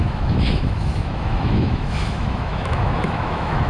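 Wind buffeting the camera's microphone on open water: a steady, loud low rumble.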